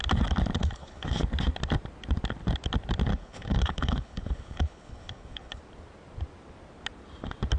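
Wind buffeting the microphone with the nylon of a paraglider wing crackling and rustling as it fills and collapses. Dense clusters of crackles come in the first half, then scattered single crackles.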